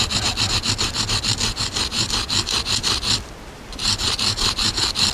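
Dry spruce stick scraped quickly back and forth against the rough edge of a rock, rasping a notch into the wood. The strokes come fast and even, stop briefly about three seconds in, then start again.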